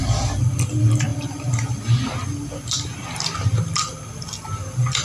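Close-up mouth sounds of a person eating: quiet chewing with a few sharp clicks and smacks.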